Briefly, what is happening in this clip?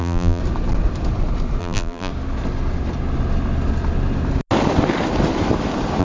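Off-road vehicle's engine running under load as it pushes through deep snow, heard from inside the cabin, with a few sharp knocks.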